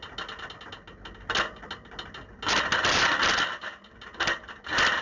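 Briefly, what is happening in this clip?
A camera rattling and knocking in a bicycle basket while the bike is ridden over a wet, bumpy road, in loud irregular bursts: really rattly and noisy.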